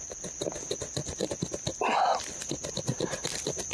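A bare hand scraping and pulling at loose, gravelly dirt by hand: a quick run of small scratches and crumbling clicks, with a louder scraping swish about two seconds in.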